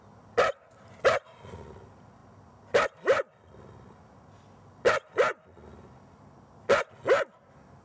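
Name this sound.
dog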